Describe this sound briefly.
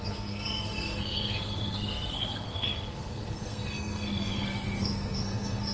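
Red-whiskered bulbuls singing.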